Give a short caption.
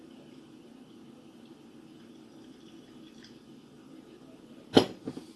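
Mango wheat ale pouring steadily from a glass bottle into a drinking glass.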